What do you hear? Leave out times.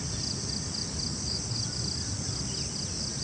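Insects trilling in a steady, high-pitched chorus, a fast continuous pulsing that never lets up, with a low rumble underneath.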